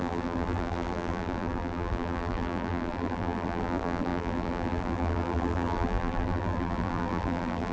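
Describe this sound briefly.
Steady noise of heavy city road traffic, cars and buses rushing past on a multi-lane road.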